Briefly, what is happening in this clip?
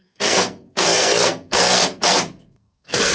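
Power drill/driver running in about ten short bursts, stopping and starting, driving the small bolts that fasten solar panel mounts through a school bus roof.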